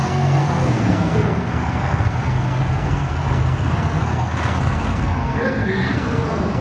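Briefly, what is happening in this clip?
Several demolition derby cars' engines running and revving at varying pitch as the cars ram one another, heard over the voices of a large crowd.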